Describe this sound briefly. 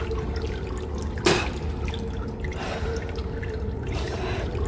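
Water dripping in a tunnel, with irregular small drips and splashes over a steady hum.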